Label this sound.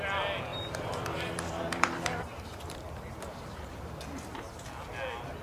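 baseball bat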